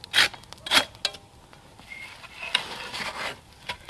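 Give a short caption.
Hand saw cutting thick dry branches in several bouts of quick back-and-forth strokes.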